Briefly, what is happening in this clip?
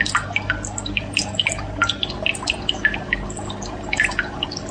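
Underwater reef ambience: a dense, irregular crackle of sharp clicks and pops over a steady low hum.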